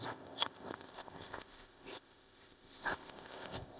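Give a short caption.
Hands kneading, pressing and stretching thick slime, giving irregular sticky clicks and crackles.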